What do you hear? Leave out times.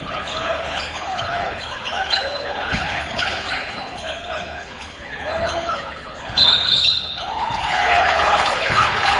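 Live basketball game sound in a large gym: the ball dribbling on the hardwood court under overlapping voices from the crowd and benches.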